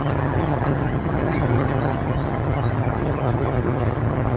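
Steady low rumble of an Airbus A380's four jet engines at takeoff power, heard from a distance, with faint short chirping bird calls over it.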